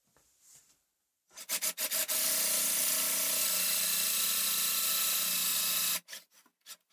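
Electric drill turning a long homemade drill bit, boring the ramrod hole lengthwise into a wooden longrifle stock. It starts with a few short bursts about one and a half seconds in, then runs steadily for about four seconds, stops suddenly, and gives a few more short bursts near the end.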